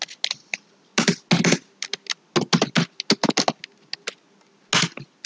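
Typing on a computer keyboard: uneven key clicks coming a few at a time, with short pauses between them.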